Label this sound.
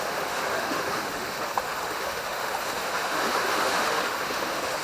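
waves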